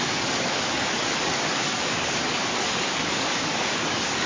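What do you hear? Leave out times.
Light rain falling on a wet concrete path, a steady, even hiss of fine drops.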